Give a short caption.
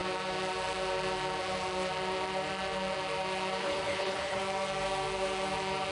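Tarot X8 octocopter's eight motors spinning DJI 1552 propellers: a steady, loud multi-tone buzz.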